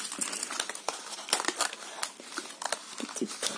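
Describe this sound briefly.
A card and its clear plastic film being handled and folded, crinkling and crackling in many small, irregular rustles.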